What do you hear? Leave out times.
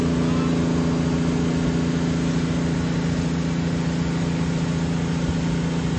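Wakeboard tow boat's engine running at a steady, unchanging speed, heard from on board the boat.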